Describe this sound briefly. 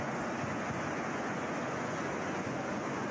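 Floodwater torrent rushing through a street, a steady rushing noise.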